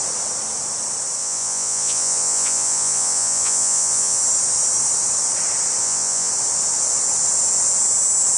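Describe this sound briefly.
Steady, high-pitched insect chorus of late-summer crickets or cicadas buzzing without a break, swelling and easing slightly in loudness.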